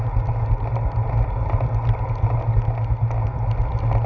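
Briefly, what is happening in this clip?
Riding noise picked up by a handlebar-mounted action camera on a bicycle on a wet path: a loud, steady low rumble of wind and road vibration, with a steady hum and many small rattling clicks throughout.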